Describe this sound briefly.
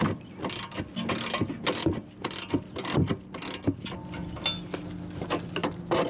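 Ratchet with a deep 13 mm socket clicking as it is worked back and forth, loosening the rear brake caliper guide bolt while a 17 mm wrench holds the slider.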